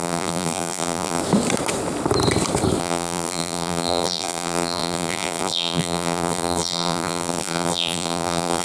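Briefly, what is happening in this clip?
Black platform stiletto heels clicking and scuffing on a dusty, gritty concrete floor, in irregular steps.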